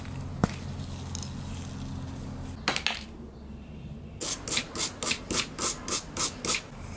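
A small brush scrubbing a small knurled metal toy part in quick back-and-forth strokes, about nine strokes at roughly four a second, starting past the middle. Before that come a single sharp click and a short scrape.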